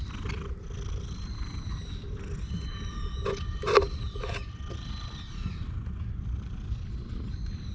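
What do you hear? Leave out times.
Stray tabby cat purring close to the microphone, a steady low rumble.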